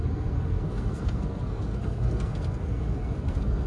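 In-cabin sound of a C8 Corvette driving on a slushy, snow-covered road: a steady low drone from its V8 engine under tyre and road noise.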